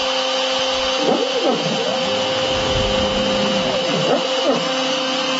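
Homemade CNC router milling slots in wood with a 3 mm upcut spiral bit: the spindle's steady high whine over the stepper motors' hum, whose pitch dips and rises twice, about a second and a half and four and a half seconds in. The machine runs smoothly and without strain at a 400 mm/min feed and 3 mm depth of cut.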